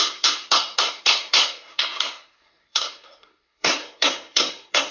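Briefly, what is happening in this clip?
Hammer blows on a steel armour visor plate held on a stake anvil.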